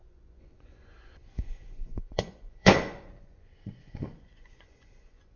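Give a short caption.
Hammer blows on a steel number stamp, punching into a thin brass sheet laid over a wood block: several separate strikes.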